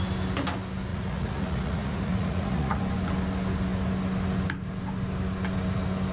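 Steady, loud machine drone with a low hum, with one sharp click about half a second in and a few fainter knocks later.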